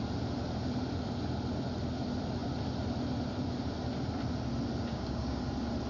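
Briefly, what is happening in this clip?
JCB 3DX backhoe loader's diesel engine running steadily while the backhoe arm digs and swings, with a few brief knocks.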